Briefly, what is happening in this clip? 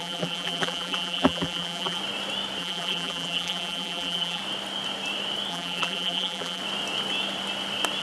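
A steady high-pitched chorus of frogs calling together, with rain falling and scattered sharp drops ticking close to the microphone. A faint low hum runs underneath.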